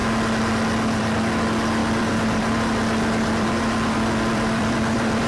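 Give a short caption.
Rotax 503 air-cooled twin-cylinder two-stroke engine of a Challenger 2 ultralight running steadily at low throttle with its propeller turning, shortly after a cold start on full choke. It holds an even drone throughout.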